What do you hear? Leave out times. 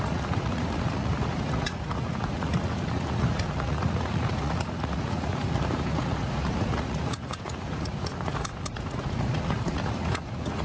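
Portable butane-canister camping stove burning under a cooking pot with a steady rushing hiss.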